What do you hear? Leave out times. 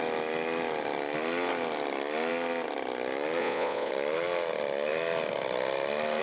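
Propeller of an Extra 330SC radio-controlled aerobatic model plane, its pitch swinging up and down quickly as the throttle is worked while it hovers nose-up near the ground.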